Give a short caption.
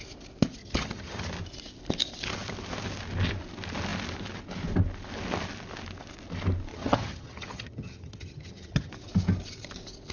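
Bare hands crushing and crumbling dyed gym chalk blocks into powder: a dense run of crunching, crackling squeezes with a soft, dusty crumble.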